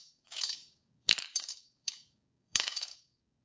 Sound effects > Other
Small Metal Object Falling
Small knife/metal object falling and scraping against concrete.
clang, clatter, dagger, knife, scrape, steel, sword